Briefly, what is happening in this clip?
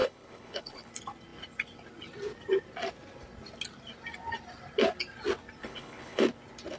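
Close-miked chewing of crispy pata kare-kare with rice and vegetables: irregular crisp crunches and wet mouth clicks.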